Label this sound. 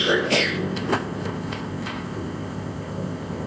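cough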